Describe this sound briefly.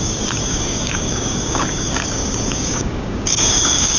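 Campfire crackling with many sharp pops as chicken pieces sizzle on a wire grill basket over the embers, while crickets trill steadily behind.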